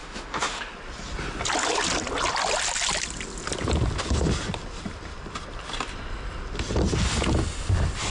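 Handling noise on a plastic fishing kayak as a caught smallmouth bass and a plastic measuring board are moved about: a burst of rustling about one and a half seconds in, then dull knocks against the hull around the middle and again near the end.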